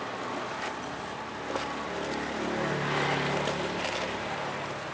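Street traffic noise with a motor vehicle's engine passing by, loudest about three seconds in, and a few faint clicks.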